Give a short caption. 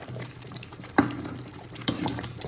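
Thick rice porridge with chicken bubbling at the boil in a large pot while a ladle stirs through it, with scattered short pops and knocks.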